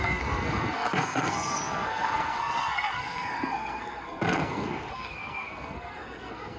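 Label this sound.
fireworks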